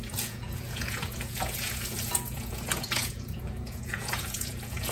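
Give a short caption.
Hands mixing a wet meatball mixture of meat, milk and eggs: irregular soft squelching, over a steady low hum.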